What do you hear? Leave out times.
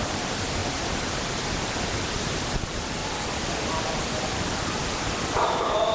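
A steady, even hiss of noise.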